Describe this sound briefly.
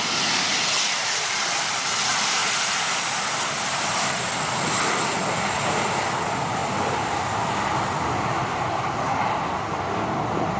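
Dassault Falcon 2000 business jet's twin turbofan engines running with a steady whine and a few high tones.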